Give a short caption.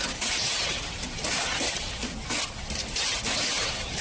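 Water pouring over the edge of a concrete weir and rushing down a channel: a steady splashing hiss with irregular crackling splashes.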